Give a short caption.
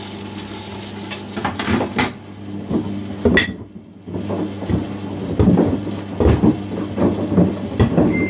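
Samsung front-loading washing machine tumbling its drum, the loose plastic detergent drawer inside knocking and clattering irregularly against the drum over a steady motor hum.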